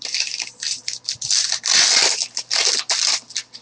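Plastic-foil wrapper of a trading card pack being torn open and crinkled by hand: a run of rustling, crackling bursts, loudest about two seconds in.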